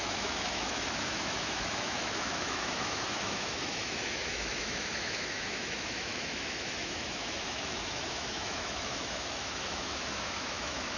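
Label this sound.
stream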